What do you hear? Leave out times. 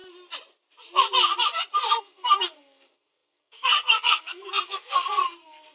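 Baby laughing: two long runs of laughter.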